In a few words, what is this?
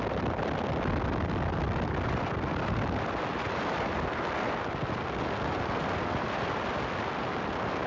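car wind noise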